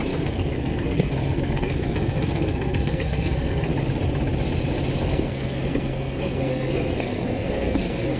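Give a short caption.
Diesel locomotives, Class 31 no. 31438 with an English Electric 12SVT and Class 20 no. D8069 with an English Electric 8SVT, working hard ahead of the train, heard from a coach window.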